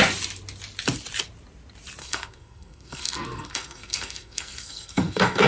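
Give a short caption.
Metal swivel clips on a leather bag strap clinking and jangling as the strap is unwrapped and handled, with light rustling of packaging.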